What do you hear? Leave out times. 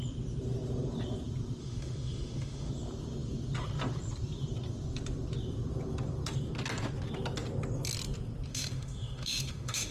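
Hand ratchet clicking and metal tools clinking in a car's engine bay during spark plug work, over a steady low hum.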